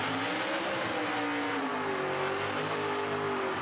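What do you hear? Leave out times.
Ford Cortina drag car's engine revving up and down with a light tyre squeal in a burnout.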